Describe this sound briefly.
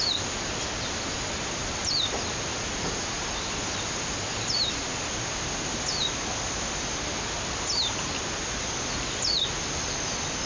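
Insects: a steady high-pitched drone.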